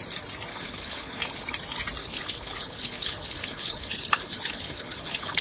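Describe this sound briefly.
Water trickling steadily, with many small drips and splashes.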